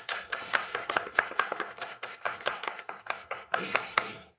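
A spoon beating thick malai batter in a small plastic cup: fast, regular clicks of the spoon against the cup, about seven a second, stopping shortly before the end.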